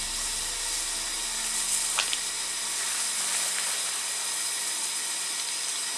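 Steady outdoor background hiss with a faint hum, and one faint tick about two seconds in.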